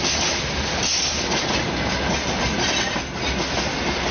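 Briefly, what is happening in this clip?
Freight train rolling past, its wagon wheels clicking over the rail joints without a break.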